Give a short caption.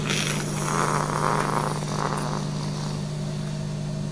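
Soft, breathy exhaling as e-cigarette vapour is blown into a smoke alarm.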